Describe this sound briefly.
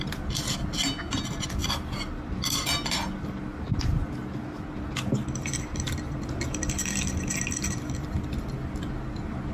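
Chopsticks clicking and scraping against a nonstick frying pan in scattered bursts.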